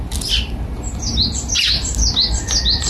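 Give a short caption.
Eurasian tree sparrows chirping and chattering at a seed feeder: quick runs of short high chirps several times over, mixed with harsher, denser chatter.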